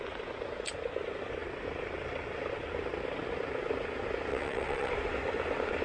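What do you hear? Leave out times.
Pond paddlewheel aerator running steadily, its motor and paddles churning the water.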